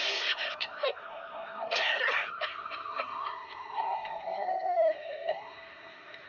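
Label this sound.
siren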